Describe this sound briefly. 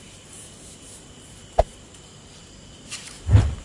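A sheet of paper being folded and creased by hand on a table.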